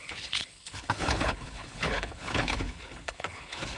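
Light clicks, knocks and rustling of a plastic dash bezel being handled and worked free around the steering column, a sharp click every half second or so.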